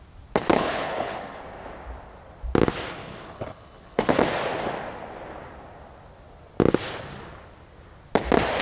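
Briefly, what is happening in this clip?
Mega Wave firework cake firing.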